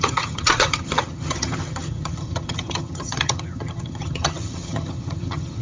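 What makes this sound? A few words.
toy gun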